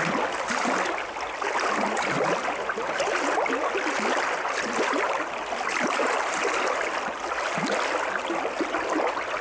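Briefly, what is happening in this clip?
Small stream flowing quickly over a shallow riffle: a steady rush of water broken by many small, irregular splashes.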